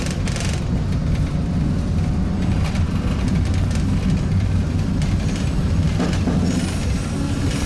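Inside a moving tram: a steady low rumble of the running gear with rattling from the car body. A high wheel squeal sets in near the end.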